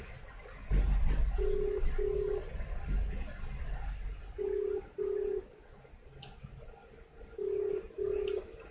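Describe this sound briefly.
Telephone ringback tone.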